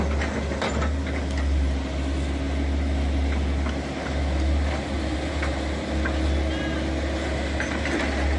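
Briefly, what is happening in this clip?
Diesel engines of Sany crawler excavators running close by with a steady low hum, with scattered knocks and crackles from the machines working over mud and branches.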